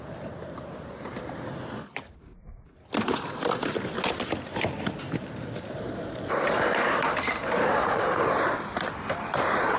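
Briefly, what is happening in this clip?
Skateboard on concrete: wheels rolling steadily.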